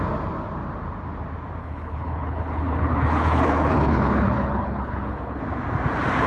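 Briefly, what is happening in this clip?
Three cars passing one after another, each a swell of tyre and road noise that rises and fades.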